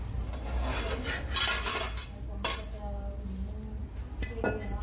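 Metal cookware clattering and clinking, then one sharp clang about four and a half seconds in as a metal wok is set down on a clay charcoal stove, ringing briefly.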